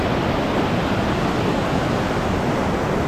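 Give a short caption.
Rushing white-water river, a loud, steady wash of water.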